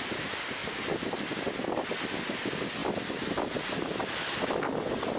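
Ocean surf breaking and washing over a rocky reef, a steady rushing, with wind gusting across the microphone.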